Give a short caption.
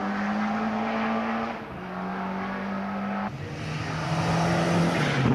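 Ford Sierra Cosworth rally cars' turbocharged four-cylinder engines running hard through a stage, the note held high.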